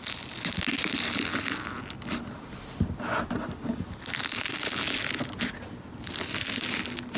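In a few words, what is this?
slime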